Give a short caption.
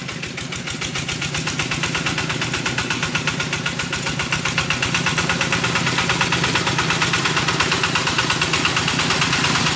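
Single-cylinder diesel engine of a small articulated farm truck running.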